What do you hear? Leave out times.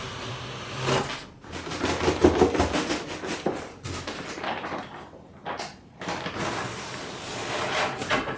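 Palette tape, a self-adhesive paper, being peeled and pressed onto a screen-printing press's base plate: irregular bouts of paper crinkling and rustling with small clicks.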